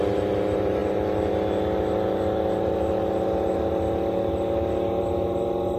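An engine running at a steady speed: a steady droning hum whose pitch drifts only slightly, with a low rumble under it.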